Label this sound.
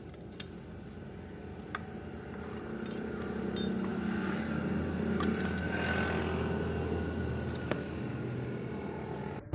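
steering box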